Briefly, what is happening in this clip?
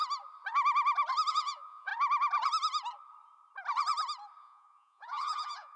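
Common loon giving its tremolo call.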